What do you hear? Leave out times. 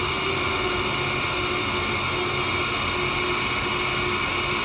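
Reid 2-C surface grinder running with its grinding wheel spinning free over the chuck: a steady machine hum with several constant high tones.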